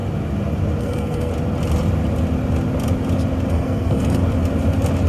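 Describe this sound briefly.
Cab noise of a vehicle driving on a rough, dusty road: steady engine and tyre rumble.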